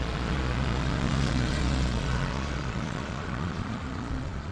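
Road traffic: a motor vehicle engine running with tyre and road noise, swelling as it passes about one and a half seconds in, and an engine note rising briefly near the end.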